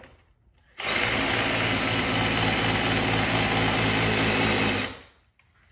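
Handheld electric power tool running steadily at full speed for about four seconds, starting suddenly about half a second in and then stopping, with a few faint clicks of handling around it.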